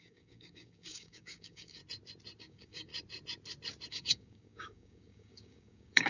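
Wire being twisted and scraped onto a metal pole with pliers: a quick run of scratching strokes, about five a second, then a few separate clicks and one louder click about six seconds in.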